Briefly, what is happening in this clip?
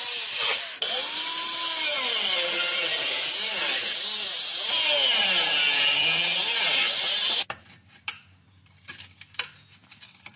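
An angle grinder with a thin cut-off disc cuts through the rusty steel shell of a catalytic converter, its pitch wandering as the disc is loaded.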